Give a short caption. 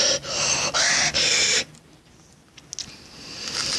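A person chewing raw onion close to the microphone.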